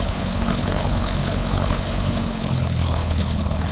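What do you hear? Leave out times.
Cold start of a Van's RV-14's Lycoming four-cylinder aircraft engine. The starter cranks the propeller with a string of single firings.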